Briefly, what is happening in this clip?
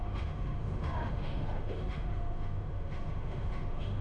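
Airport Skytrain people-mover carriage in motion, heard from inside: a loud, steady low rumble with a faint steady whine over it.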